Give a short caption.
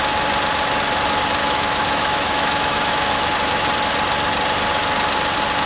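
The Perodua Ativa's 1.0-litre three-cylinder turbo petrol engine idling steadily, heard up close in the open engine bay, with a steady high whine over an even hum.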